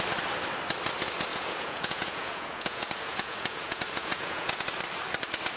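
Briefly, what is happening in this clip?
Fireworks on the Scoppio del Carro cart going off.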